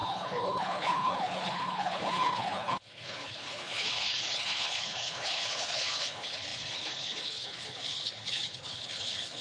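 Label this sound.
siren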